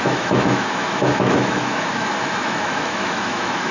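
Orange tabby cat eating from a hand, with a few short clicks and knocks in the first second and a half, then only room noise.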